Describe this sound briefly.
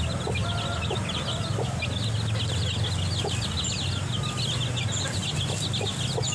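A flock of chicks peeping constantly in short, high, falling cheeps while a mother hen clucks low, with scattered sharp clicks and rustles as the hen and chicks scratch and peck through dry leaf litter for worms.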